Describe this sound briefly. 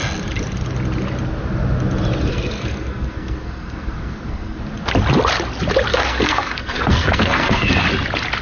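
Spinning reel being cranked as a speckled trout is played on the line.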